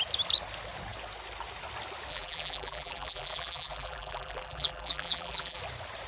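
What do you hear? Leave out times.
Kolibri ninja sunbird singing.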